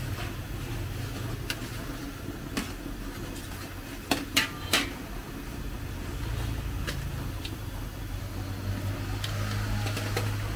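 Metal spatulas scraping and clinking against an aluminium wok as a tomato sauce is stirred, a few sharp clinks standing out, the loudest two close together about four seconds in. Under it runs a steady low rumble.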